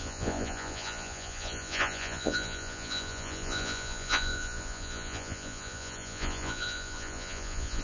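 Farm animals calling in short, scattered cries, with a few brief steady high tones among them.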